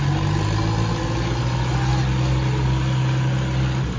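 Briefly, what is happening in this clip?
John Deere 5039D tractor's diesel engine running under throttle as the tractor pulls away.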